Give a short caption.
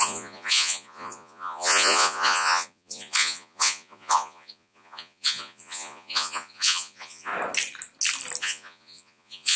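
A person eating rice mixed with lentils and mashed potato by hand: chewing and smacking sounds, irregular short clicks, and fingers squishing and wiping the food across the plate in a couple of longer smearing stretches.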